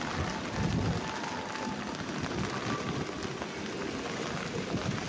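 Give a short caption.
Steady rain falling on wet city paving, an even hiss throughout.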